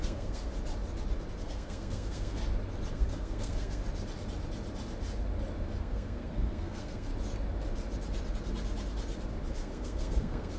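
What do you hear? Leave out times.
Hands rubbing and kneading skin during a massage: a continuous close-up friction sound with small ticks, over a steady low rumble.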